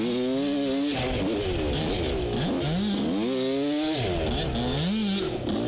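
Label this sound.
dirt bike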